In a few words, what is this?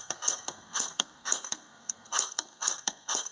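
airsoft gun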